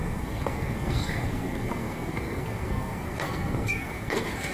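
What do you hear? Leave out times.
Tennis balls struck and bouncing on a hard court.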